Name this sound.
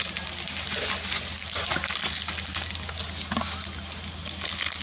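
rooster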